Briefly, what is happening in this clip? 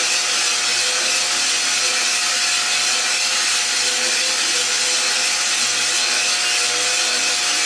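Iroaster600 drum coffee roaster running, with green beans tumbling and rattling steadily in the rotating drum over a constant motor and fan hum. The beans are still green early in the roast, and no cracking is heard yet.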